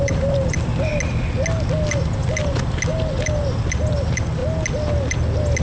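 Metronome ticking at an even beat, a little over two sharp ticks a second, setting the pace for heelwork.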